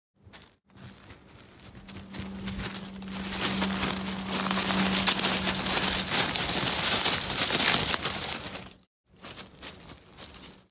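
Dry fallen leaves crackling and rustling, building to loudest in the middle, breaking off briefly, then returning before stopping abruptly. A faint steady low hum runs underneath.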